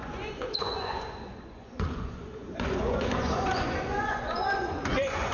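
A basketball dribbled on a hardwood gym floor, with spectators' and players' voices and shouts echoing around the gym. A high, thin steady tone sounds for about a second near the start.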